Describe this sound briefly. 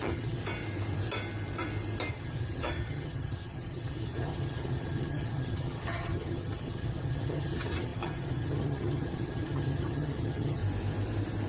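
Sliced onions and garlic sizzling in butter in a stainless steel frying pan.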